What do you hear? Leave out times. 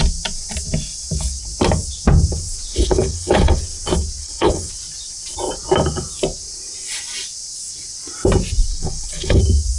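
Irregular metal clinks and knocks of a Kubota B7100's hydraulic lift-unit parts being worked loose and handled on a workbench, as the lift arm is pulled out of its housing.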